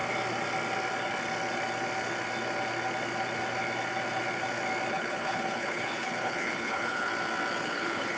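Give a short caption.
1997 Sharp window air conditioner running with its case off: the Matsushita compressor hums steadily under the fan.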